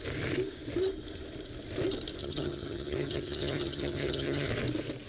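A mountain bike rattling and clattering over a rough dirt and rock trail, with many quick clicks and knocks from the frame and chain, picked up by an action camera mounted on the bike.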